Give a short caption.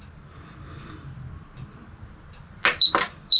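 Sunbeam slow cooker's control-panel buttons being pressed: a few plain clicks.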